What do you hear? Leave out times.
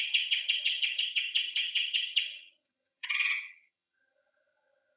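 Cucak ijo (green leafbird) singing. It gives a quick run of descending whistled notes.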